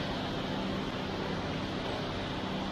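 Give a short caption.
Steady drone of an idling truck engine: an unchanging low hum over constant noise.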